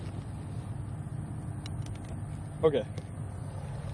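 A steady low rumble with a few faint light clicks, and a voice saying 'Okay' near the end.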